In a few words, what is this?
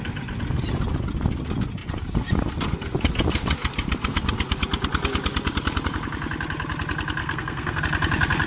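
tractor engine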